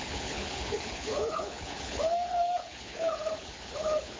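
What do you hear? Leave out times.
Waterfall pouring steadily.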